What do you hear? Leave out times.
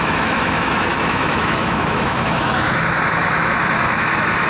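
Mercedes-Benz fire engine's engine running steadily at a building fire: a loud, constant noise with a low hum underneath.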